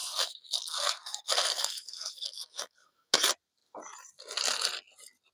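Thin black plastic bag being handled and pulled open, crinkling and rustling in irregular bursts with a few short pauses.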